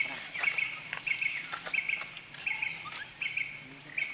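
A bird calling over and over: a short, high double chirp repeated roughly every three-quarters of a second, with faint small taps and rustles between.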